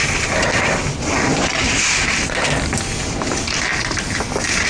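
Hand-held covering iron sliding over yellow iron-on plastic covering film as it is stuck down onto a model plane's tail surface. It makes faint rustling, with light scattered crinkles and ticks.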